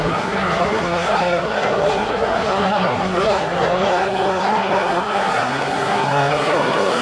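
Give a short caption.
A field of USRA Tuner class four-cylinder compact race cars running on a dirt oval, several engines revving and easing off at once so their pitches rise and fall over one another.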